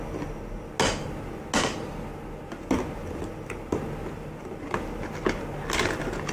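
Small hard plastic toy dishes and utensils clicking and tapping against each other and the plastic toy kitchen as they are picked up and set down: about eight sharp clicks, irregularly spaced around one a second.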